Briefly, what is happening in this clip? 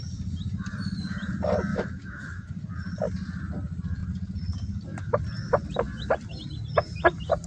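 Mother hen clucking softly among her newly hatched chicks, which peep in many short high chirps.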